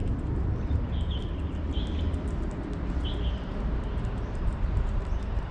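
A bird giving a few short high calls, about a half, one and a half and three seconds in, over a steady low rumble and a rapid scatter of faint high ticks.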